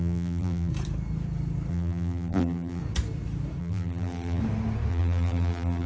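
A steady low mechanical hum like a small engine running, with a few sharp knocks over it. The loudest knock comes about two seconds in, and a lighter one follows half a second later.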